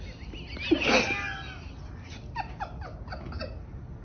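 An animal's call about a second in, followed by a quick run of about five short, falling squeaks.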